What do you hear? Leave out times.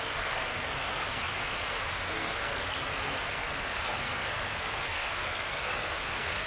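A steady hiss with no distinct events.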